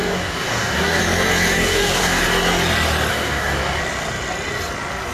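A car passing close by on the street, its engine hum and road noise swelling to a peak about two seconds in, then fading away.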